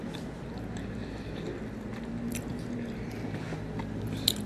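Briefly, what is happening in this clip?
Close-miked chewing and mouth sounds of someone eating, with a metal fork clinking and scraping on the plate in scattered sharp clicks.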